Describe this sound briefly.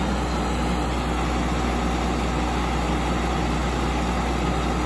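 Doosan DX10Z micro excavator's small engine running steadily while its hydraulics raise the machine on its dozer blade and bucket; the low engine note steps up and down a few times.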